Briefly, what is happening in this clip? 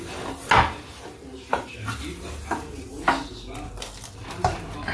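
Metal carving fork and wooden spatula knocking and scraping against a metal roasting pan as whole roast chickens are turned over. There are several sharp knocks.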